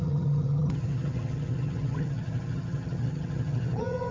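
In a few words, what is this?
car engine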